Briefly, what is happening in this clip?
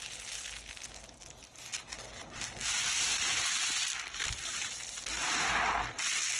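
Soap-soaked kitchen sponge being squeezed and lifted in thick sudsy foam: a series of wet squishes and crackling suds, with sharp little pops in between.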